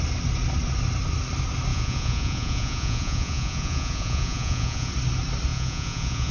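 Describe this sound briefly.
35-year-old Bryant gas furnace running with its burners lit: a steady low rumble.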